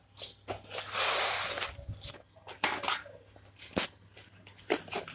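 Scissors cutting the plastic packing tape on a cardboard parcel: one longer tearing rasp about half a second in, then a few separate sharp snips and clicks.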